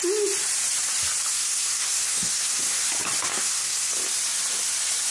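Steaks searing in the background, a steady sizzle, with a couple of faint clicks about three seconds in.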